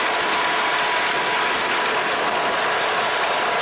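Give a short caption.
Tractor engine running with a rear rotary tiller ridger and mulch-film layer at work: a steady, loud mechanical din of engine, spinning tines and rattling implement, with a faint thin whine.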